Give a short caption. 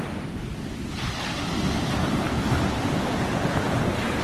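Small sea waves breaking and washing up over sand at the water's edge.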